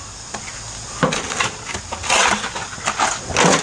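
Hoes and shovels scraping and chopping into packed dirt and stones, in several separate rough strokes a second or so apart.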